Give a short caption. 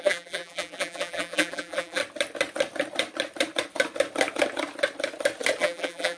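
Spiral wire whisk beating eggs in a plastic bowl: a rapid, even run of clicks as the wire strikes the bowl.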